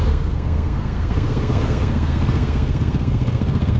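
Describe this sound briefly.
Motorcycle engine running steadily as the bike rides along, a continuous low drone with rapid, even firing pulses.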